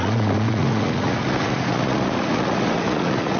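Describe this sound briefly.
Small single-engine propeller plane's piston engine and propeller running steadily, heard from inside the cabin.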